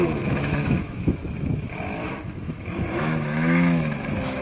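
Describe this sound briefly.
Piped ZDZ 90 two-stroke gas engine on a large radio-controlled Extra 330, turning a 28×9.5 propeller in flight. Its note rises and falls several times as the plane passes and changes throttle.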